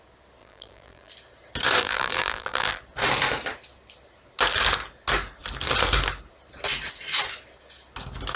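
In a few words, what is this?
pens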